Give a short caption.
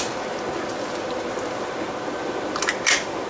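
Metal portion scoop clinking against a stainless steel mixing bowl.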